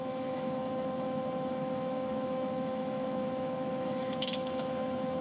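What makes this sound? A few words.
ratchet wrench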